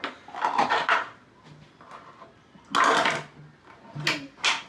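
Plastic modeling-clay tubs and lids knocking and clattering on a wooden tabletop as they are handled: scattered knocks, with a louder clatter about three seconds in.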